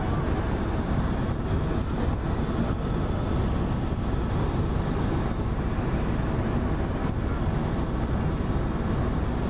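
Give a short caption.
Helicopter in flight heard from inside the cabin: a loud, steady rush of rotor and engine noise with a faint steady whine under it.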